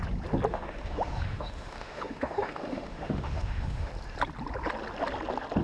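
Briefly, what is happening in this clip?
Canoe paddle strokes through calm river water.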